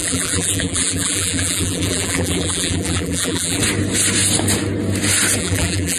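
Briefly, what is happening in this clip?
Nitrile-gloved hands rubbing and wiping against each other, a soft, uneven swishing of glove on glove as rubbing alcohol is spread over the gloves to sterilize them.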